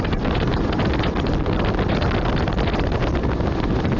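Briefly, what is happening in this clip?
Heavy wind buffeting the microphone over the drone of a Mercury Racing 300R outboard as the boat runs at speed across the water.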